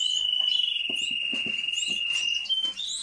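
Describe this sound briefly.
Canaries singing.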